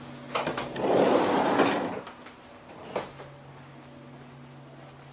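A railway coach's interior sliding door opening, a noisy rush lasting about a second, with a few sharp knocks from the door and footsteps, over the steady hum of the standing train's onboard equipment.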